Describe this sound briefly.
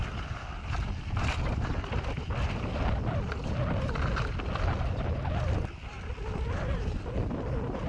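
Mountain bike tyres rolling fast over granite slab, with the bike rattling and knocking over the rough rock and wind buffeting the microphone.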